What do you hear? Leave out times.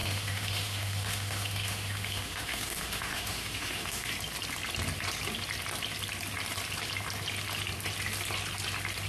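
Pieces of red snapper fish head shallow-frying in hot oil in a non-stick wok: a steady sizzle full of small pops and crackles as the fish browns. A low hum runs underneath.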